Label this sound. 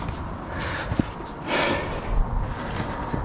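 breathing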